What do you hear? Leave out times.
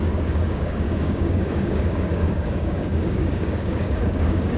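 Manifest freight train's cars rolling past on the rails: a steady, continuous rumble of wheels on track, heaviest in the low end, with no breaks or changes.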